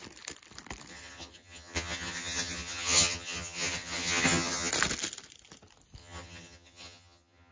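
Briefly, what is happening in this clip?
Plastic shrink-wrap being torn and peeled off a Blu-ray case, crinkling in irregular bursts with sharp clicks.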